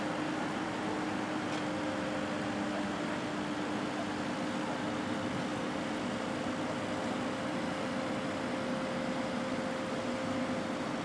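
Gremo 1050F forestry forwarder's diesel engine running steadily, with a steady whine over it, as its loader crane works the logs.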